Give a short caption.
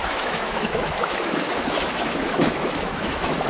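River current rushing and lapping around a drifting inflatable pontoon boat.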